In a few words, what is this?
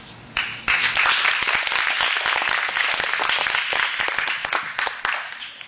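applause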